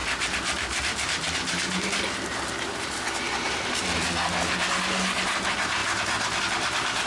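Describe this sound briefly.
Skin of the hands being scrubbed hard: a steady run of quick, scratchy back-and-forth strokes.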